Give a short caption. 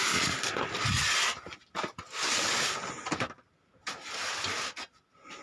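Cardboard box of a chainsaw guide bar being handled, rubbing and scraping in uneven bursts of rustling with short breaks between them.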